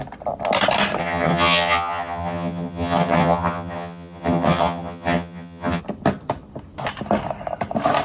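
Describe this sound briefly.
Plastic pegs of a Haslab cyclotron lid being scraped off and its LED circuit boards pried loose: irregular sharp plastic clicks and short scrapes.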